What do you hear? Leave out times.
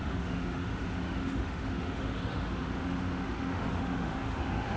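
Tsukuba Express electric train running at speed.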